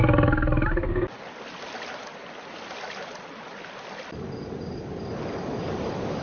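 A lion calling, pitched calls that cut off suddenly a little under one and a half seconds in. Then only a faint steady hiss, like water.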